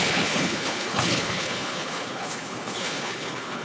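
Thuds ringing out in a large echoing hall: one at the start, a fainter one about a second in, and a louder one near the end, over a steady background hum of the hall.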